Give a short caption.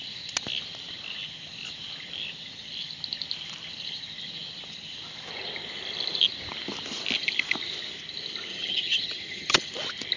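Night-time insect chorus: a steady high chirring of crickets with louder pulsed trills, broken by occasional sharp clicks.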